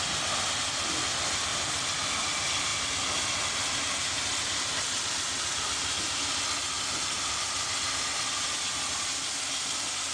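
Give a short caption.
Southern Pacific 4449, a GS-4 4-8-4 steam locomotive, standing and venting steam with a steady, loud hiss, breathing like it is alive while waiting to move.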